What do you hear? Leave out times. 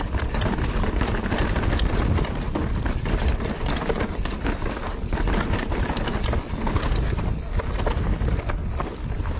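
Wind buffeting the microphone and the mountain bike's tyres rumbling and rattling over a rocky dirt trail at speed, with many small knocks from stones and the bike's parts.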